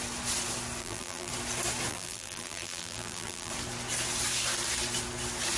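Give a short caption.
A steady low hum runs throughout, with a few faint rustles and knocks scattered through it.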